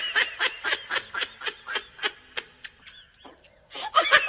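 A person laughing in a quick run of short high-pitched bursts, about five a second. The laughter stops for about a second, then breaks out again near the end.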